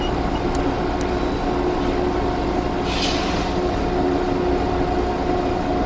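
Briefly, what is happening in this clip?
Steady humming drone of machine-shop machinery running.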